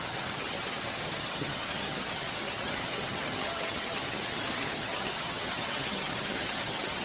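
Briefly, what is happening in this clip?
Teerathgarh Falls, a 91-metre single-drop waterfall, pounding into its pool close by: a loud, steady rushing of falling water.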